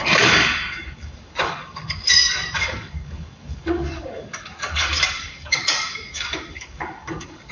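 Hand tools knocking and clinking on metal parts of a car's underside, in irregular strokes: a sharp knock about half a second in is the loudest, then a clink that rings briefly, then scattered clatter.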